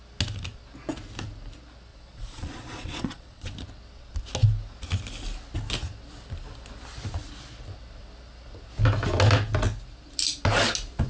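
Trading cards in rigid plastic top loaders being handled and set down on a tabletop: scattered light clicks and taps with soft rustling, and a louder burst of clattering and rustling about eight and a half seconds in.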